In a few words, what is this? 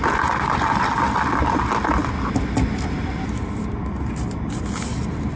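straw wrapper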